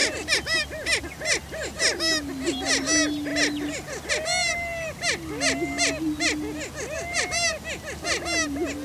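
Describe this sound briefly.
Male greater prairie chickens booming on a lek.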